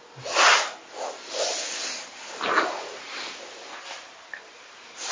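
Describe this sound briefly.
Breathy hissing exhales close to the microphone, several in a row.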